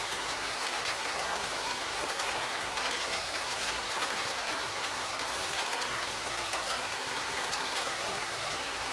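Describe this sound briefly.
Steady rainfall: an even, unbroken hiss of many drops, with faint single drops ticking through it.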